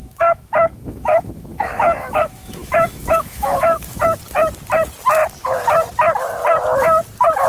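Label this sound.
beagle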